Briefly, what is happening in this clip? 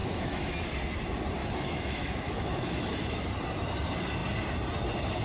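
Double-stack intermodal freight cars rolling past at speed: a steady rumble and clatter of steel wheels on rail.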